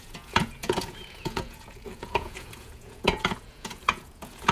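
A spoon stirring macaroni and cheese with meatballs in an electric pressure cooker's stainless steel inner pot: irregular knocks and scrapes of the spoon against the pot, about two a second.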